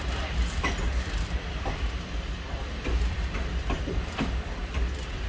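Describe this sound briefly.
Train rolling slowly along the track: a steady low rumble with a few sharp clicks from the wheels on the rails.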